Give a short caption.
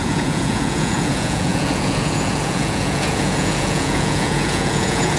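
Combine harvester running steadily.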